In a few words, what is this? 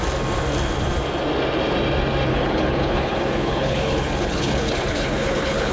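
track loader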